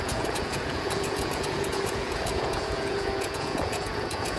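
Steady rumble of wind and road noise picked up while riding a bicycle, with a faint hum running through it.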